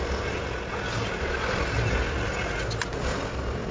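A low, steady rumble, with one sharp click about three seconds in, as a hand handles a metal ID card punch.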